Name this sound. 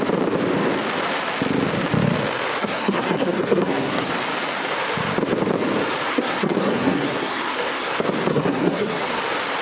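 fireworks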